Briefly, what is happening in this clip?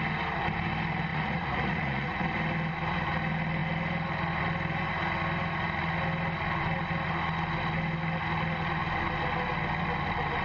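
Legends race car engine, heard from inside the cockpit, running hard and steadily as the car drives from pit road onto the track.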